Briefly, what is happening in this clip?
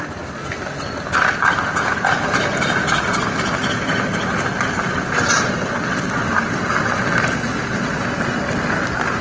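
Steam roller running as it drives off and passes close by: a steady mechanical rumble that grows louder as it approaches, with a few sharp clicks and a faint high hiss-like tone over it.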